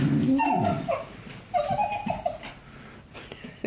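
Dogs whining and whimpering in excitement at a squirrel outside the window: two high, wavering whines in the first half. A sharp knock comes just before the end.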